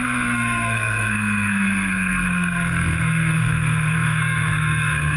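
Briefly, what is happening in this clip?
Motorcycle engine running hard on a race track, recorded onboard.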